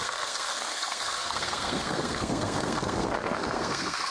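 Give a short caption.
A steady scraping hiss of edges sliding over hard-packed groomed snow during a run down the slope.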